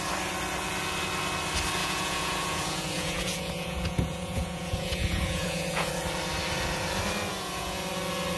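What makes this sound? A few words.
drone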